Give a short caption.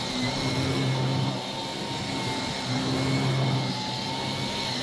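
Miele Duoflex HX1 cordless stick vacuum running on thick Saxony plush carpet with its electric brush head.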